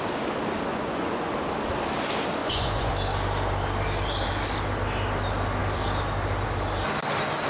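Outdoor background: a steady hiss with a low steady hum and a few bird chirps. The background changes abruptly about two and a half seconds in and again about six and a half seconds in.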